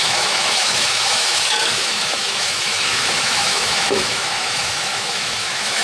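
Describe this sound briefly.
Sliced onions and ginger-garlic paste sizzling in hot oil in a metal pan, stirred with a wooden spoon.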